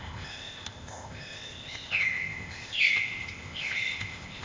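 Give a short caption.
Birds calling.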